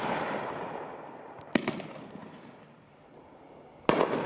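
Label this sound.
fireworks cake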